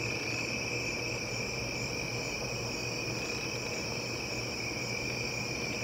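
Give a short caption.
Steady, unbroken chirring of crickets in a summer night chorus.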